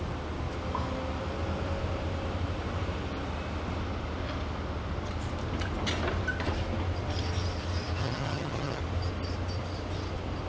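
Diesel engines of a Komatsu PC490 long-front demolition excavator and a second excavator running steadily under load as their booms swing, with a low rumble throughout. A few sharp metal clanks come about six seconds in.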